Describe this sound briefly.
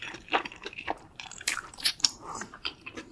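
Close-miked mouth sounds of chewing a mouthful of soft mandu dumpling from spicy ramyun: many quick wet smacks and clicks.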